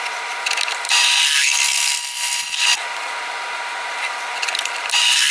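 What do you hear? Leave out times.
A drill running, its twist bit cutting through an aluminium adapter plate.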